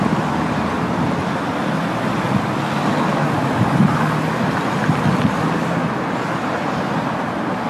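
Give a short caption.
Steady road traffic noise.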